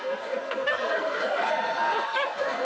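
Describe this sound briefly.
A small group of people laughing and chuckling together.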